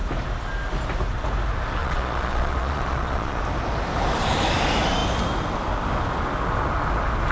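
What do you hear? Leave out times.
Steady rumble of a car driving along a road: engine and tyre noise.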